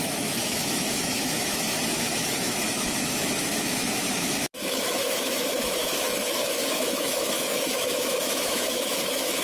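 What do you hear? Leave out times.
Shallow river flowing over rocks: a steady rush of water whose character shifts abruptly at three cuts.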